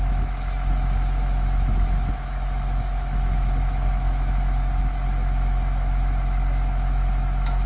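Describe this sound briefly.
Heavy military cargo truck's diesel engine running steadily at idle.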